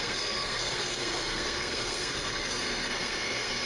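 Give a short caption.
Handheld electric blender running steadily on low, creaming butter and sugar in a bowl.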